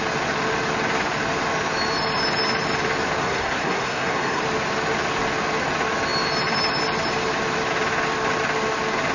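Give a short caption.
Hattersley warping machine in a textile mill running steadily: an even mechanical clatter and hiss with a constant whine.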